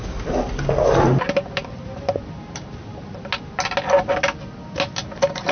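Sharp metallic clicks and clacks from an APS all-metal M4-style gel blaster being handled and reassembled, coming thickest in the second half. A short burst of rustling handling noise comes about half a second in.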